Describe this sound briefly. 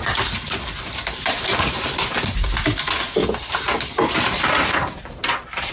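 Papers rustling and shuffling as a hand rummages through an open wooden desk drawer, with small clicks throughout.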